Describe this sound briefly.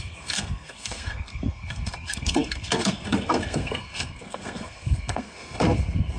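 An alternator being worked free of a tight fit in a pickup's engine bay: irregular metallic knocks and clunks against the engine and brackets.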